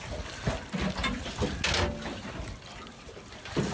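A spinning reel being wound in and a hooked snapper splashing at the surface beside the boat, with scattered knocks and one sharp, ringing knock about two seconds in.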